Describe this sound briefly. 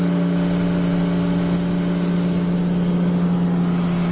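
A small engine running steadily with a constant hum, powering an HDPE butt fusion machine while the heated pipe ends are held pressed together to fuse.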